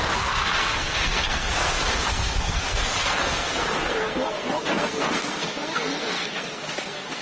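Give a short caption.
Wind buffeting an action camera's microphone while skiing downhill, a gusty low rumble that comes and goes, with the hiss of skis sliding and scraping through soft, slushy spring snow.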